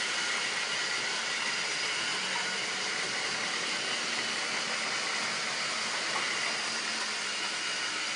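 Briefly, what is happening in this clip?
Model railway trains running on the layout.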